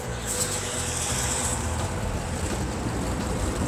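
1955 Chevrolet sedan's engine running with a steady low rumble as the car drives slowly past and pulls away.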